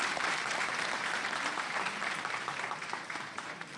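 Large audience applauding, strongest at first and thinning to scattered separate claps near the end.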